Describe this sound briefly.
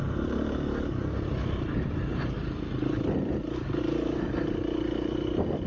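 Dirt bike engine under way off-road, its revs rising and falling as the throttle is opened and closed, with a few sharp knocks along the way.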